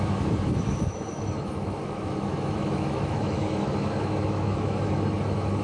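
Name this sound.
engine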